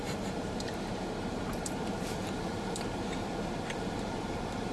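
Steady low rumble of background noise, with a few faint, short clicks.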